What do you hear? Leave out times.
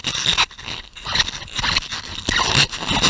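Underwater, a scuba diver's breathing through a regulator.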